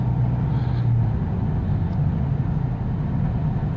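Steady engine and tyre noise heard from inside a car's cabin while driving at road speed on pavement, a continuous low hum.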